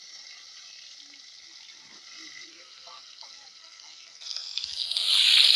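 Fish pieces frying in hot oil in an iron kadai: a faint sizzle at first, then a loud hissing sizzle that swells about four and a half seconds in as the fish goes into the oil.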